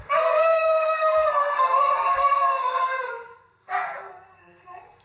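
Husky howling: one long howl that slowly sinks in pitch, then a shorter, falling howl about four seconds in.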